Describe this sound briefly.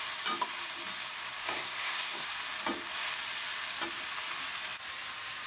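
Sliced green vegetables and meat frying with a steady sizzle in a black iron wok over a wood fire.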